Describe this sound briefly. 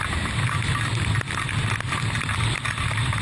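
Steady wind rushing over a GoPro action camera under an open parachute canopy: a loud low rumble with a rough hiss and fine crackle throughout.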